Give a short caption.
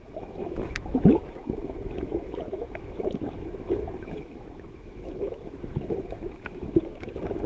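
Water heard through a submerged camera: muffled sloshing and gurgling with scattered clicks and pops.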